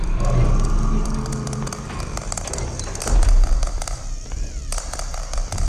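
A small chrome ball rolling across a hard, glossy floor, giving a quick run of light clicks over a steady low hum. A deep, heavy thud about three and a half seconds in is the loudest sound.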